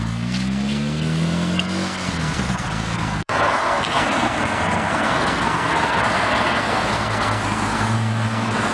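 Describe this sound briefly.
Car engine revving up as it pulls away.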